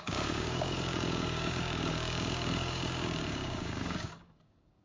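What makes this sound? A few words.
brush cutter engine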